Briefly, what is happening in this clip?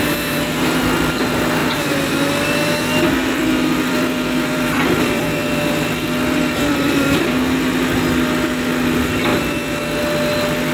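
JCB backhoe loader's diesel engine running steadily, its pitch wavering a little as the hydraulic backhoe arm digs and churns waterlogged clay to make brick mud.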